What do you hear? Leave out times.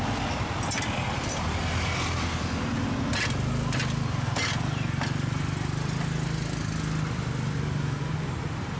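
Steady street traffic with a vehicle engine running close by.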